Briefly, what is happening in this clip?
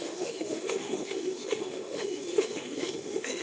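Buffalo being milked by hand: streams of milk squirting from the teats into a metal pail and splashing into the frothy milk already in it, a steady run of small liquid strokes.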